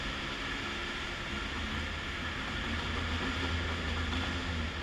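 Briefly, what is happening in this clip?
Car engine and tyre noise, steady, while driving through a road tunnel.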